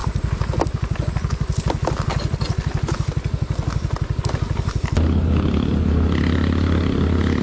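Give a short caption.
Suzuki Skydrive Crossover 113cc single-cylinder scooter engine running while ridden over a rough dirt trail, its pulsing beat mixed with scattered clatter.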